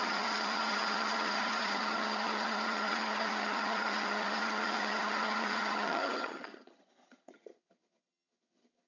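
Countertop jug blender running steadily at full speed, blending pineapple juice, coconut milk and ice, then switched off about six seconds in and spinning down to a stop.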